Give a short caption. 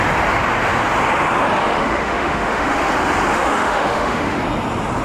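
Boeing 777 twin-jet airliner at takeoff thrust.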